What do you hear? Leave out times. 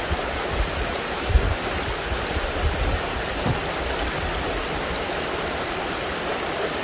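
Steady rush of running spring water.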